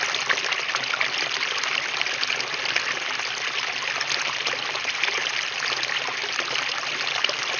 La Source, fontaine bassin artificiel
Rue Alain Fournier, Fontaine dans bassin artificiel à Orléans - La Source (45 - France)
> En construction sur la carte...
Orléans, France, May 2011